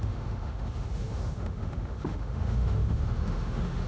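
Low, steady rumble of a Jodel D140's engine at low power and its wheels rolling on a grass airstrip just after landing, heard inside the cockpit. A small click about two seconds in.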